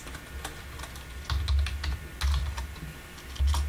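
Computer keyboard typing: irregular keystrokes while a line of code is entered, with a few low thuds among them.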